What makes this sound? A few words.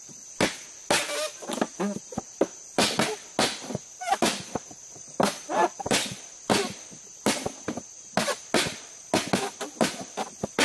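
chopping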